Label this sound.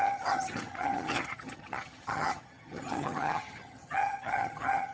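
animal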